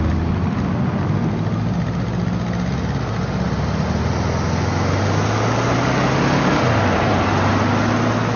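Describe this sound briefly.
Small hatchback car driving slowly over a cobbled street.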